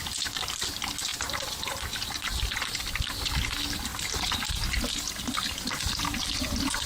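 A calf sucking milk from the teat of a large plastic feeding bottle: faint, irregular wet clicks and slurps.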